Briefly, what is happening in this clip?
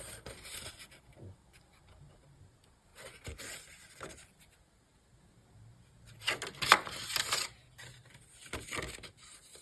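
Paper CD booklet being unfolded and handled, rustling and crinkling faintly in three bouts.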